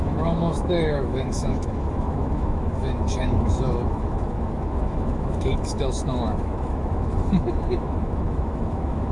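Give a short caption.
Steady road and engine noise inside the cabin of a moving vehicle at highway speed, a constant low rumble with tyre hiss. Faint voice-like sounds come through several times over the noise.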